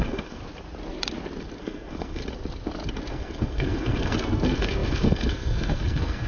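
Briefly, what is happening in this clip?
Wind rumbling on the microphone of a moving bicycle, with scattered small clicks and rattles from the bike as it rolls along.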